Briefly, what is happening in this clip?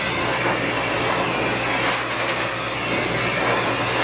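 High-velocity dog grooming dryer blowing air through its hose onto a wet poodle's coat.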